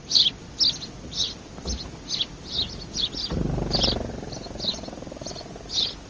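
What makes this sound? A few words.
bird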